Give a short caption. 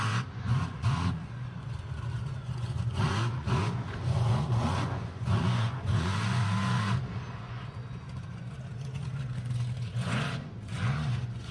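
Bigfoot 2 monster truck engine revving hard and repeatedly, its pitch swooping up and down in quick bursts.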